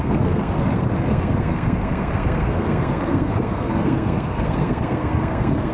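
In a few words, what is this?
wind noise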